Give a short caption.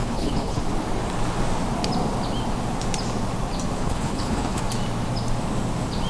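Short, high chirps of small birds repeating throughout, over a steady low hum and outdoor noise.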